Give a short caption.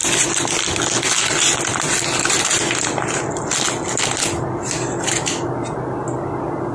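Grilled parchment-paper wrapper being peeled open by hand from a fish cake.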